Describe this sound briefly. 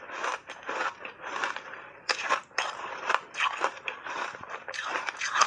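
Refrozen block ice coated in matcha powder being bitten and chewed: a steady run of crunching and crackling, with some louder bites.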